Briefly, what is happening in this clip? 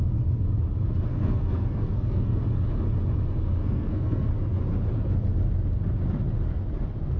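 Car driving at highway speed, heard from inside the cabin.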